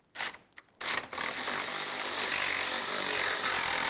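Cordless power tool with a 10 mm socket running steadily as it backs out a bolt. It starts about a second in, after a short knock.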